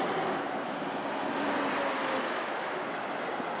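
Road traffic noise: a steady rush of passing vehicles and their tyres, with a faint whine here and there.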